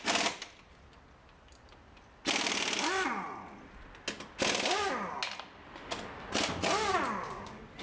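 Pneumatic impact wrench hammering on the wheel nuts of a tractor's front wheel, in short bursts of about a second each, four times, the motor's pitch rising and falling within each burst.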